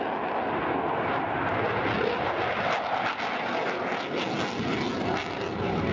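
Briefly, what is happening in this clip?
Eurofighter Typhoon's twin EJ200 turbofan jet engines running loud and steady as the jet flies overhead, the tone sweeping slowly down and back up as it passes.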